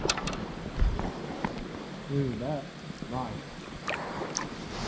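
Shallow river water lapping and sloshing while a smallmouth bass is handled in and lifted out of a landing net, with a few sharp clicks and taps from the handling. A faint short voice sound comes about halfway through.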